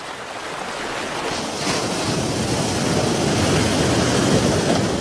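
Ocean surf washing over rocks and breaking on a beach: a steady rushing that swells over the first couple of seconds and then holds.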